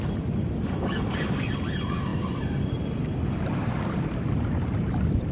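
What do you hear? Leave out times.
Steady wind rumble on the microphone over faint lapping of river water, with a few faint higher sounds scattered through it.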